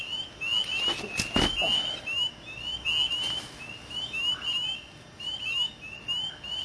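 A night chorus of frogs: many short, high peeps, each sliding upward, overlapping at several a second. Two sharp knocks, from handling close to the microphone, come about a second and one and a half seconds in.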